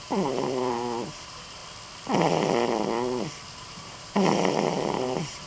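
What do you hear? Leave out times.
Sleeping baby snoring.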